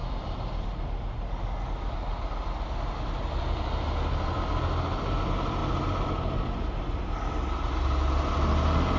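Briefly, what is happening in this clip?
Loaded logging truck's diesel engine running under way.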